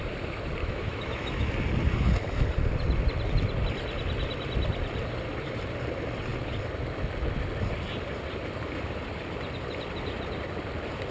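Water pouring over a small stone spillway into a pond, a steady rushing.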